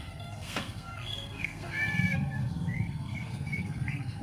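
A bird chirping with repeated short whistled notes. There is a single click just under a second in, and a low rumbling noise starts about two seconds in.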